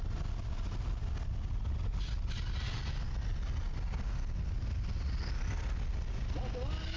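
Off-road competition buggy engine running hard under load, a heavy steady low rumble, with its tyres spinning and throwing gravel about two seconds in and again near the end.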